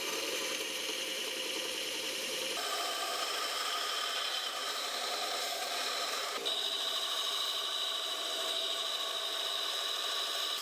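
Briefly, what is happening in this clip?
Belt grinder running with a curved steel blade, forged from a ball bearing, pressed against the abrasive belt: a steady, high-pitched grinding of steel on the belt. The pitch and tone shift abruptly several times.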